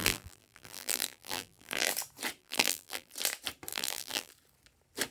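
Thick pastel pink slime being squeezed and kneaded by hand, making a quick run of squishes and pops, a dozen or more over about five seconds, with one last squish near the end.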